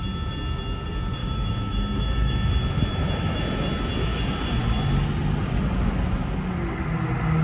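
Freight train cars rolling past with a steady low rumble. A thin, high ringing tone runs over it for the first few seconds and fades out about halfway through.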